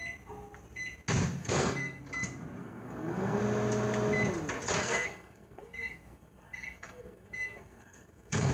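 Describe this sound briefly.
Kitchen knocks and bangs, several loud sudden ones, with two short spells of an appliance humming whose pitch rises and falls, and faint regular high ticks.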